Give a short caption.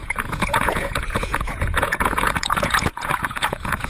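Sea water splashing and lapping at an action camera held at the surface, with many small sharp splashes as a dog paddles up close to it.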